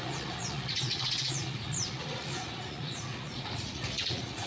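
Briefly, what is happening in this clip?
Small birds chirping on and off in short, high, falling chirps.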